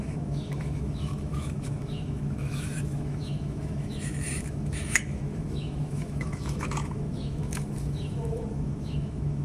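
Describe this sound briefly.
Small clicks and light knocks of a cogged CVT drive belt being worked off the variator and clutch pulleys of a two-stroke scooter by hand.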